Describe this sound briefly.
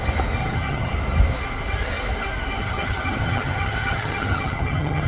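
Radio-controlled bulldozer working: a steady high whine from its electric motors and gearing.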